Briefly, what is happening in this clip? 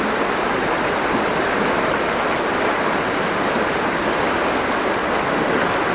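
River water flowing steadily over a stony bed, a constant even rushing.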